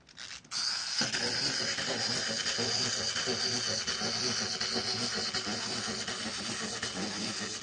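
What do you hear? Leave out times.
Plastic clockwork wind-up toy: a few ratchet clicks as it is wound.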